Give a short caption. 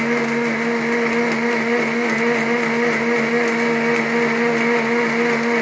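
Electric countertop blender running steadily at full speed, its motor holding an even hum while it purées falsa berries with chilled water into juice.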